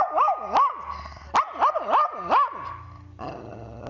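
Pug "talking": a run of short, pitch-swooping barks, about six in the first three seconds, then a quieter, lower grumble that rises in pitch near the end.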